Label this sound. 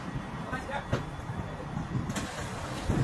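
pressure washer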